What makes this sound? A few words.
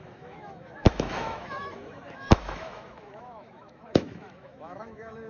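fireworks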